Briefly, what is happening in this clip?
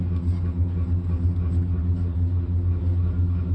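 A machine running with a steady low hum that does not change.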